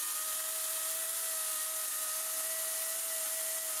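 EGO 56-volt cordless electric chainsaw (model CS1401, 14-inch bar) cutting straight through a wet, frozen landscape timber under load: a steady whine of the electric motor and chain, with the hiss of the chain chewing through the wood.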